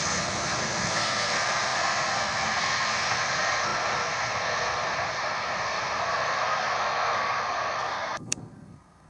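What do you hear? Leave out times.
Airbus A330 twin jet engines during landing rollout.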